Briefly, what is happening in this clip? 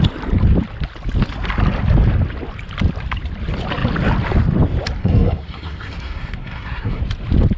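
Wind buffeting a GoPro's microphone, with water splashing and lapping as a sea kayak is paddled across open sea.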